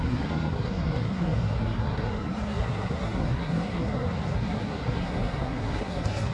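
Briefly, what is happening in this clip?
Steady low rumble of motor-vehicle noise, with a few faint clicks.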